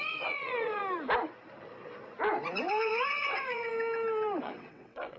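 A dog barks once between two long, wavering animal wails: the first slides down in pitch, the second rises, holds and drops away near the end.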